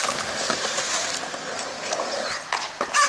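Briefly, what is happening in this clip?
Skateboard wheels rolling on a concrete skate park surface, broken by several sharp clacks of the board striking the concrete.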